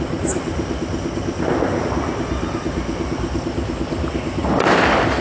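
A single sharp firecracker bang about four and a half seconds in, trailing off quickly, over a steady low hum. A fainter thump comes about one and a half seconds in.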